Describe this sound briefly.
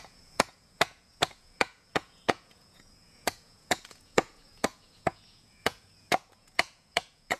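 Hatchet blade chopping into a wooden log in sharp separate knocks.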